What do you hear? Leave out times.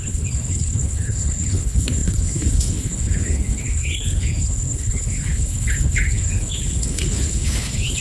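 Tropical stream-side forest ambience: a steady high insect drone throughout, with scattered short bird chirps over a low rumble.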